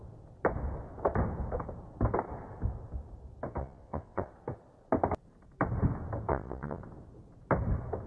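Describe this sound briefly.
A heavy steel ball dropped onto a Vesper Cortex marine VHF/AIS handset and the wooden bench under it, as an impact test of the handset. It lands in a string of heavy thuds.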